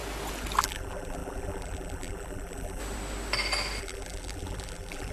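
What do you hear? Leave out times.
A few light clinks of a chalice and small altar vessels being handled, the later ones with a brief ringing, as the vessels are cleaned after communion.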